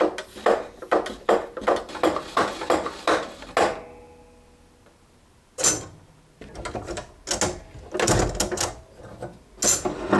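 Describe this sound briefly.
Metal parts of an antique mechanical horse racing game clicking.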